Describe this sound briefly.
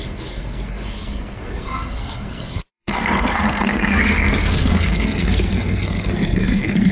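Water from a marble fountain's spout splashing and trickling steadily onto the stone.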